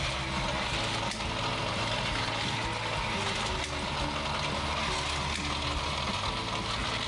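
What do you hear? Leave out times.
Battery-powered motor of a toy car playset running steadily, with constant plastic rattling and many small clicks from the track.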